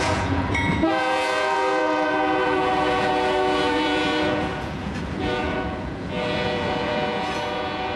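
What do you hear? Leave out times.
A train approaches with a low rumble that grows louder, while a bell rings steadily.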